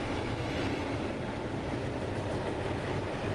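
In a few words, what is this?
freight train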